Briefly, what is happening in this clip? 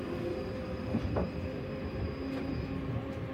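Tram running on its rails.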